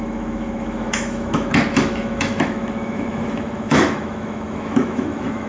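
Light clicks and knocks of hard plastic as the hose of a Bosch bagless canister vacuum cleaner is handled and wound around the canister with the machine switched off. There are a handful of quick clicks, then one sharper knock about three and a half seconds in, over a faint steady hum.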